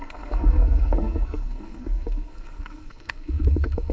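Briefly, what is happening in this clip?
Underwater sound picked up by a GoPro camera in its waterproof housing.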